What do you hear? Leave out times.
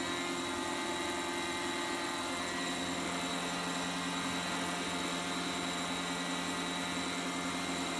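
Century Condor 830 gasoline R/C helicopter: its small two-stroke engine and rotors spool up.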